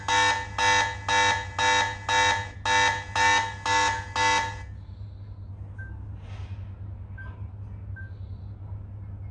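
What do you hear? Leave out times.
A rugged smartphone's built-in alarm app sounding through its loudspeaker.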